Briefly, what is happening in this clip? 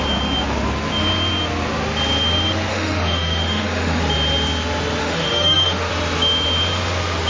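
Genie S45 telescopic boom lift's engine running as the lift drives and slews its boom, the engine pitch rising and falling with the work.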